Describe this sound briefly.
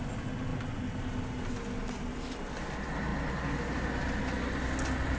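Scania CN113CLL bus under way, heard from inside the passenger cabin: its Scania DSC 11.71 straight-six turbodiesel runs steadily with road noise, and the engine note changes several times as it pulls and eases off.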